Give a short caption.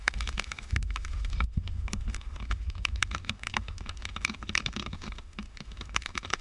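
Rain and spray hitting the camera housing as many quick, irregular ticks, over a low rumble of wind on the microphone.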